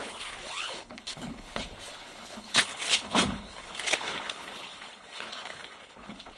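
Car-docking tent's fabric rustling and being handled, with a few sharp knocks and one heavier thump about halfway through.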